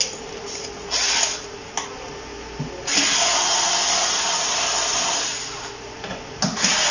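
Small cordless electric screwdriver running in short spurts as it backs screws out of a ventilator's rear cover: a brief burst about half a second in, a longer run of a few seconds from about two and a half seconds in, then it starts up again near the end.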